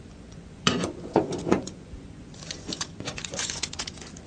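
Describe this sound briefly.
Unboxing handling sounds: clear plastic packaging crinkling, with light knocks and clicks as the microscope's metal stand parts are handled and set down on a wooden workbench.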